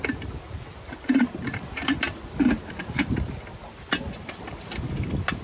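A string of irregular sharp plastic clicks and taps as an underwater dome-port camera housing is handled and clipped together, over a low background rumble.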